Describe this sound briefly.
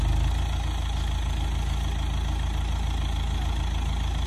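Engine of a telescopic rough-terrain forklift idling steadily with a low, even pulse.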